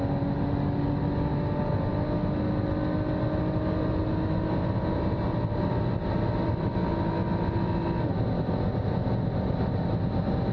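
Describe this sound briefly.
2019 Ford GT's twin-turbo V6 launching from a standstill and accelerating flat out through the gears, heard from on board. The engine pitch climbs and drops at each upshift.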